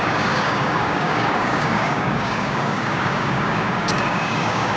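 Steady, even background noise like air or fan hiss, with two faint light clicks near the end.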